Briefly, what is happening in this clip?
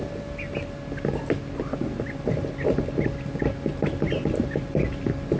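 Young coturnix quail chicks shuffling in wood shavings with soft chittering.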